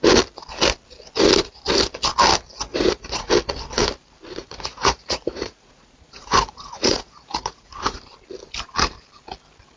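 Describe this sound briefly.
Hard frozen ice crunched and chewed close to the microphone: quick, irregular runs of sharp cracks and crunches.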